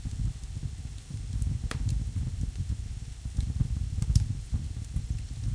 amb - fire mid
stove, fire, flame, crackle, combustion, fireplace, burning, flames, burn